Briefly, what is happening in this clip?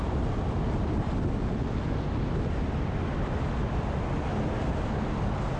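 Steady road and wind noise from a moving car.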